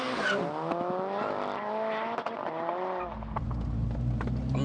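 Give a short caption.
Big-turbo MK5 Golf GTI's turbocharged four-cylinder accelerating hard, heard inside the cabin.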